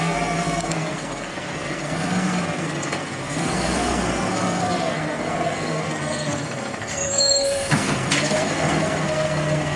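Peterbilt 320 garbage truck's diesel engine running as the truck moves slowly, its pitch rising and falling with the throttle. About seven and a half seconds in there is a sudden louder moment with a short high squeal, typical of the truck's air brakes.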